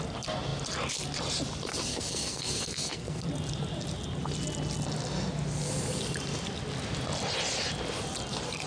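People eating chicken curry and rice with their hands from steel plates: fingers mixing and scooping the food, chewing, and scattered light clicks and taps.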